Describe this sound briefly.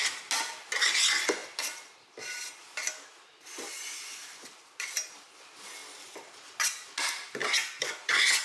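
Steel putty knife scraping joint compound off a stainless steel trowel and spreading it over drywall corner beads: a run of many short, irregular metallic scrapes with a few brief pauses.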